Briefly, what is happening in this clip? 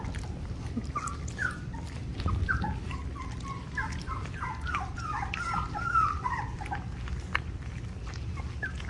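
Australian Shepherd puppies eating mash from a plate: wet lapping and smacking clicks.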